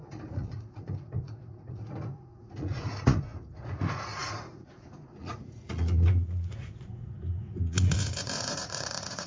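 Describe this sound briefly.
Steel pieces knocking and scraping on a steel workbench as they are handled and set in place.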